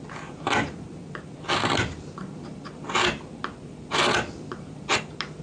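A flat carving chisel pushed by hand through the edge of a wooden block, paring off shavings: about six short slicing cuts, roughly a second apart. The cuts trim the high corner of the block's base so it stands level.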